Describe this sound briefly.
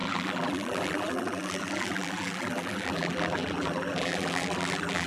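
MX2 motocross bike engines racing on a dirt track, revving hard with pitch rising and falling as riders go on and off the throttle through the turns.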